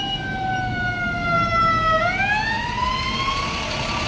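Emergency vehicle siren wailing, heard from inside a car: a slow falling tone that turns about halfway through and rises again. A low road and engine rumble runs underneath.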